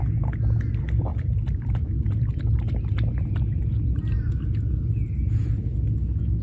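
A boxer dog stepping and nosing about in shallow water at a lake's edge: many small clicks and light splashes over a steady low rumble. A few short bird chirps come in near the start and again a little after the middle.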